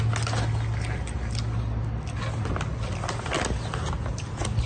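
Scattered clicks and crackles of food and its packaging being handled during a takeout meal, over a steady low hum.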